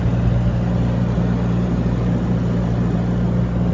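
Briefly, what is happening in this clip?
Light aircraft's piston engine and propeller droning steadily, heard from inside the cabin, with a constant low hum.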